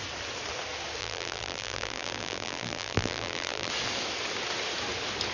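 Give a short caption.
Steady outdoor hiss that sounds like light rain.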